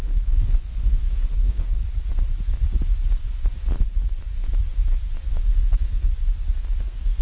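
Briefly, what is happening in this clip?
Wind buffeting the microphone: a loud, continuous low rumble with many small, irregular thumps.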